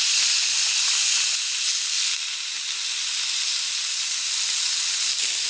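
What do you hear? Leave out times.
Chicken pieces sizzling steadily in a frying pan over a wood-burning stove.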